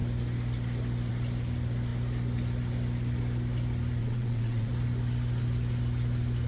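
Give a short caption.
Aquarium pump running with a steady low mains hum, over a constant light wash of moving water.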